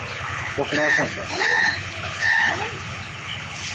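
Birds calling in the background: three short calls a little under a second apart.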